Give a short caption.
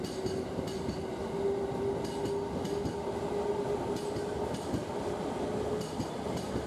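E217 series electric train's Mitsubishi two-level IGBT VVVF inverter whining as it pulls away, with several tones rising slowly in pitch and growing louder as the train accelerates.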